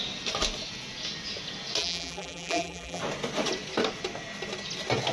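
Screwdriver working a screw into a sheet-metal bracket on the back of a refrigerator: scattered light metallic clicks and taps, with the sharpest two about 1.5 and 2.4 seconds in.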